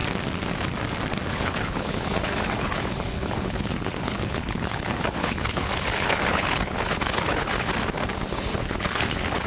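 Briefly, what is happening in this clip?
Quadcopter drone's E300 motors and propellers heard from the onboard camera.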